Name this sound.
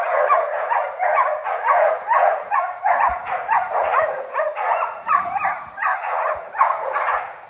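dog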